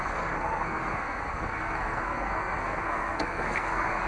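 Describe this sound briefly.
Ford Flex power liftgate opening: a faint motor hum under steady outdoor background noise.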